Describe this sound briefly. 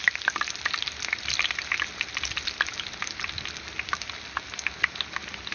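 Raw banana bajji, battered slices deep-frying in hot oil: a steady sizzle full of small pops and crackles.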